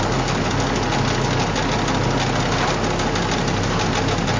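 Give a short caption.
1966 LeBlond 1610 Servo Shift heavy-duty engine lathe running under its 20 HP motor drive: a steady low hum with a fast, even ticking rattle.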